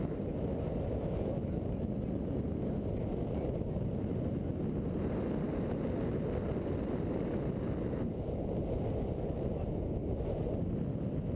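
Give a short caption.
Wind rushing over a camera microphone during paraglider flight: a constant, loud, low rumbling noise with nothing else standing out.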